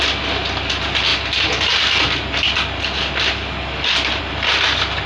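Light scattered rustles and a few soft clicks of kitchen work: a plastic piping bag being opened and handled, with small taps of utensils.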